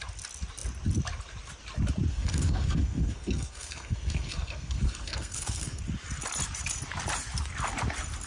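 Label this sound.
wind, voice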